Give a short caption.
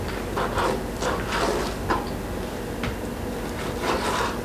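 Kitchen knives cutting raw beef into chunks on plastic cutting boards: scattered light taps and clicks as the blades meet the boards.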